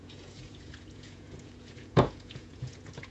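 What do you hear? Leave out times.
Red silicone spatula stirring a wet, oily herb-and-spice marinade in a bowl: soft squishing and dripping.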